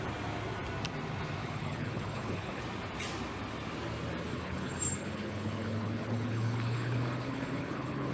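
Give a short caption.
Road traffic with a city bus passing close by: a low, steady engine hum.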